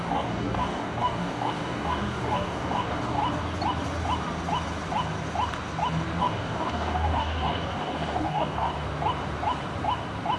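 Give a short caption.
White-breasted waterhen calling.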